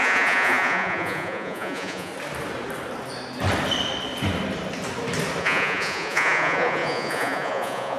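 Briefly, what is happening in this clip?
Table tennis balls clicking off bats and tables in irregular rallies from several tables at once, some hits ringing with a short high ping, in a reverberant hall.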